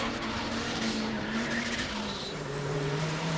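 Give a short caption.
Drift cars, a Nissan 240SX and a Porsche 944, sliding through corners: engines revving up and down in repeated rising and falling sweeps, over long stretches of tyre squeal.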